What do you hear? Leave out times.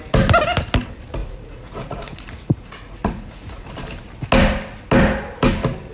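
A hard plastic container and its lid knocking and clattering on a wooden floor as a capuchin monkey handles them: a string of irregular sharp knocks.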